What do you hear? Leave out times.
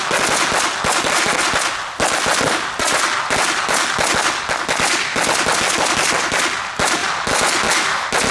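Lesli firecracker strips going off on the ground.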